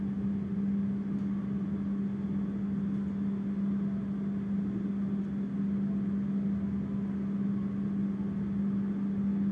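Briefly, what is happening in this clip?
Passenger train heard from inside the coach while under way: a steady hum and rumble.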